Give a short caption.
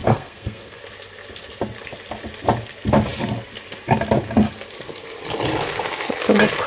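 Onions, potatoes and broccoli stems sizzling as they fry in oil in a steel pot, with many irregular sharp knocks of a knife on a cutting board and of utensils against the pot.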